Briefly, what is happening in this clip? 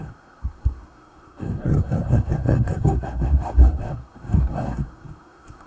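Hacksaw sawing into a small carved pine lure body with quick short strokes, in two runs.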